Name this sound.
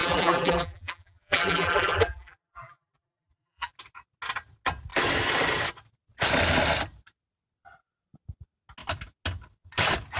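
cordless drill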